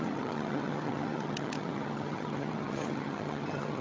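Steady hum of distant city street traffic, with a few faint clicks about one and a half seconds in.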